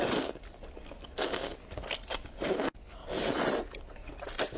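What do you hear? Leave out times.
Soupy noodles being slurped into the mouth in about six wet sucking bursts, with quieter chewing between them.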